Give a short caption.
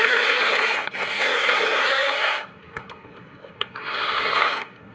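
Small electric gear motors of a homemade model combine harvester whirring in repeated start-stop bursts as the radio remote's buttons are pressed.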